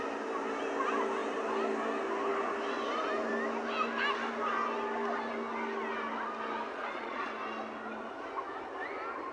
Schulhof mit Kindern
Bundesweiter Probealarm 11:00 Sierene auf Schuldach und andere im Hintergrund
10 September 2020, 11:00